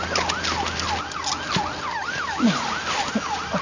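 Police car siren wailing in a fast, steady rising-and-falling yelp, about two and a half sweeps a second.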